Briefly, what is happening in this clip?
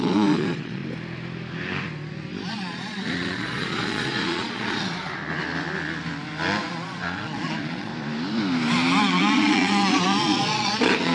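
Several motocross dirt bikes' engines revving hard and easing off as they ride the track and its jumps.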